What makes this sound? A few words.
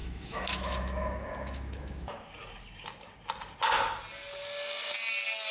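rotary tool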